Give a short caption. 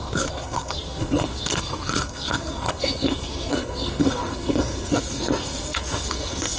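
Close-up crunching and chewing of a raw carrot stick dipped in spicy papaya salad.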